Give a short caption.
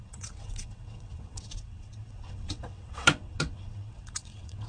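Kitchen prep handling: eggs knocked and cracked into a ceramic bowl, a plastic seasoning bag crinkling, and items set down on a stainless-steel counter, giving a string of sharp knocks and clicks. A low steady hum runs underneath.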